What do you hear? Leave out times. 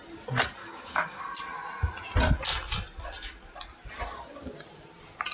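Scattered faint clicks and light taps, about a dozen at uneven spacing.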